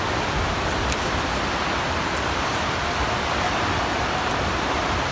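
Steady, even rush of falling water from a waterfall and its stream, with a few faint taps.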